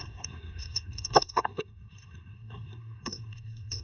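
Large metal game washers clinking together in a hand as they are gathered at the board: a few scattered sharp clinks, a cluster of them about one and a half seconds in and two more near the end, over a faint steady low hum.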